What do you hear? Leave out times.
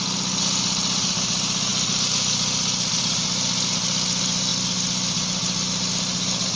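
Bush King air-cooled VW-based aircraft engine conversion with belt reduction drive, running steadily and driving the propeller of a light aircraft rolling along a runway.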